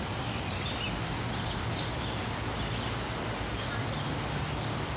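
Outdoor ambience: a steady background rush with a low hum, and faint short bird chirps every second or so.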